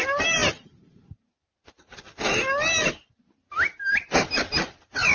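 Ring-necked parrot calling: about five short pitched calls, the first two long and rising-then-falling, the later ones quicker, higher and sharper, with brief pauses between.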